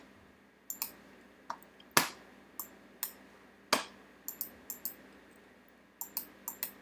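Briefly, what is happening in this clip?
Computer mouse and keyboard clicks, irregular and scattered, some in quick pairs like double-clicks, with quiet stretches between them.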